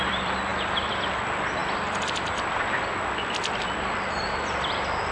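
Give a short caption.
Goldfinches twittering in short, scattered high chirps over a steady outdoor background hiss, with a few sharp ticks in between.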